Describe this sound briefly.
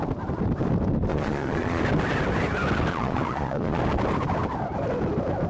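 Wind buffeting the microphone, a dense steady rumble.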